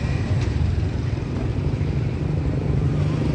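Street traffic with motorbike engines running steadily, with faint background voices.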